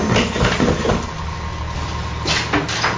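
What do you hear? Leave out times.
Microwave oven running with a steady low hum.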